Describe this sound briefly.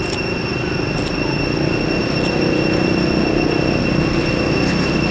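Steady high-pitched drone of insects, one unbroken tone with a fainter higher overtone, over a low background hum.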